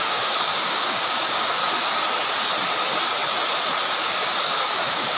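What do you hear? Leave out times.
Steady rush of river water flowing, with a thin steady high tone running over it.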